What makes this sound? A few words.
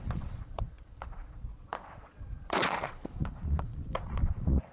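pistol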